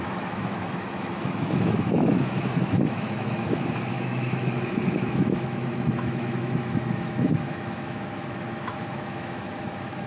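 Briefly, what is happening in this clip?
A motor vehicle engine idling steadily, a constant hum with a few held tones.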